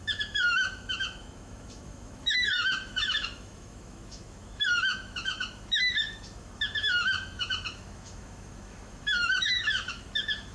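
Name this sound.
toucan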